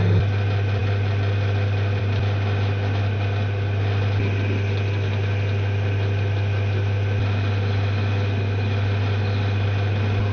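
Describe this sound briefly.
Scattered clicks and short rattles of small parts being handled.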